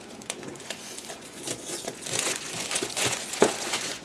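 Plastic shrink-wrap on a board game box crinkling and crackling in irregular bursts as it is torn and peeled off by hand, with a few sharper clicks.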